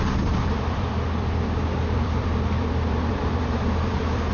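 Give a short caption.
A mass of Asian honeybees (Apis cerana) buzzing in a steady, continuous hum around an opened hive as the comb frames are lifted out.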